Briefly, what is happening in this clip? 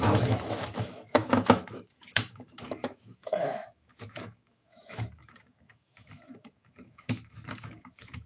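Plastic toy tractor and baler handled and pushed on a tabletop: scattered clicks and knocks of plastic parts.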